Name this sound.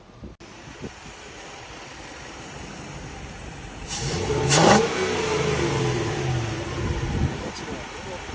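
car engine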